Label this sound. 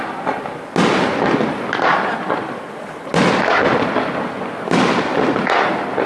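fireworks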